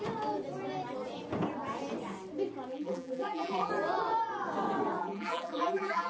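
A group of young children chattering and calling out all at once, many voices overlapping, growing louder about four seconds in.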